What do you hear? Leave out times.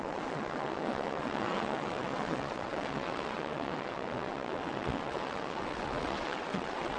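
Rough, fast river water rushing and splashing around an open canoe running a grade-one rapid, with paddle strokes in the water and wind buffeting the microphone. A few sharp knocks stand out.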